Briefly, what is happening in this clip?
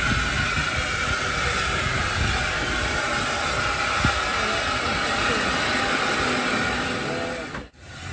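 SECR O1 class 0-6-0 steam locomotive approaching slowly with a steady hiss of steam, growing louder as it comes alongside. After a sudden cut, passenger coaches roll past close by with a louder low rumble and clatter of wheels on the rails.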